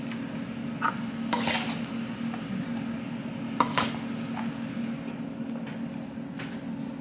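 A spatula scraping and clinking against a glass baking dish as rice is pressed into it: a few scattered scrapes and clicks, the loudest a scrape about a second in and two sharp clinks in quick succession a little past the middle, over a steady low hum.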